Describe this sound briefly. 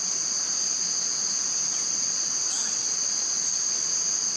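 Steady, high-pitched insect chorus that runs without a break.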